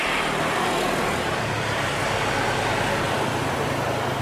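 Jet engines of a Boeing 737-800 (CFM56-7B) running as the airliner rolls along the ground: a steady rush of jet noise with a low hum under it.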